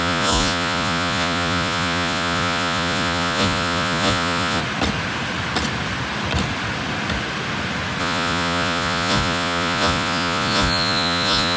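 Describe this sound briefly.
A hand tool striking over and over.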